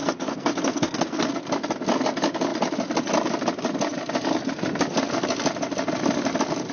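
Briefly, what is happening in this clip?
Summer bobsleigh sled rattling and rumbling down its metal trough track, with dense clicking over a steady rumble.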